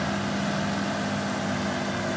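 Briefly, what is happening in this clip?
Agriunion rice combine harvester running steadily at work.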